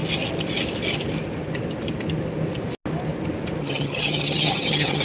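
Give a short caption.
High-heeled ankle boots stepping on concrete, light scattered clicks, with a light metallic jingling.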